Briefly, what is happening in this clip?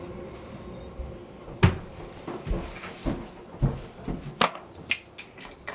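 Irregular knocks and clinks of small hard objects being handled and set down.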